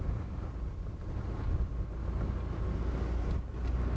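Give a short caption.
Steady low rumble of a pickup truck driving at road speed, with wind buffeting the microphone on the open rear deck.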